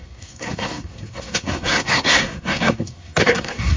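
Rough scraping and rustling from hands at food preparation: irregular rubbing strokes, busiest in the middle, then a sharper, louder rustle near the end.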